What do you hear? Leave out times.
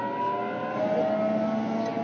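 JR Kyushu 813 series electric train's VVVF inverter and traction motors whining as it pulls away, heard from on board the motor car.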